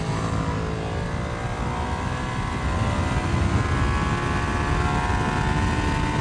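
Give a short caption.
Sports motorcycle engine pulling hard at speed on a race track.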